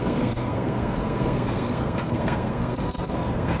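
Marker squeaking on a glass lightboard as words are written, in short high chirps: a few at first, then many in quick succession in the second half.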